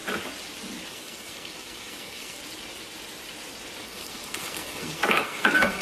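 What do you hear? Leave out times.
Chicken pieces frying in butter in a hot cast iron pan, with a steady sizzle.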